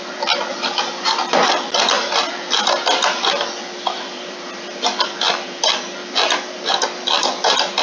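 Irregular clicks and taps of a computer mouse and keyboard, several half a second in uneven bunches, the sharpest about a second in, over a faint steady hum.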